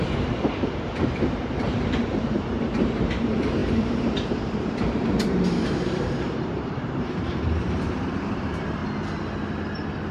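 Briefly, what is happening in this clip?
Bakerloo line 1972 Stock tube train pulling into the platform and braking to a stop.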